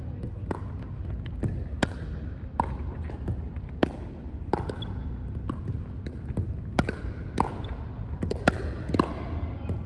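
Pickleball paddles hitting a plastic ball in a rally, with some of the ball's bounces on the hardwood floor: sharp pops coming irregularly about once a second, each ringing briefly in the large hall.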